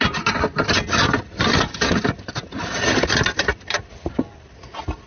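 Empty metal power-supply case being handled on a wooden bench: an irregular run of metallic knocks, clanks and light scrapes.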